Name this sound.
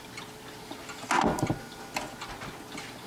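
clock case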